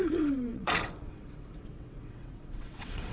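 A person's drawn-out, wavering vocal sound, then a brief sharp rustle and crinkling of plastic trash bags and junk being shifted by hand in a dumpster.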